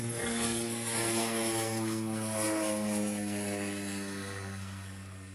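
Twin-engine propeller plane flying low past: a loud, steady propeller drone over engine hiss, its pitch easing slightly lower as it goes, fading out near the end.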